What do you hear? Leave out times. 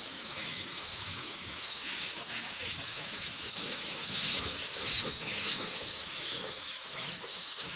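Gravity-feed compressed-air spray gun hissing steadily as it sprays clear coat.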